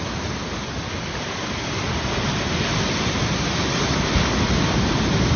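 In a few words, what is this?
ocean surf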